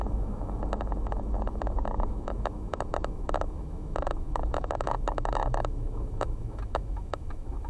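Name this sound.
car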